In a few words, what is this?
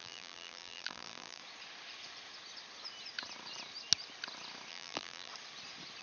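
creek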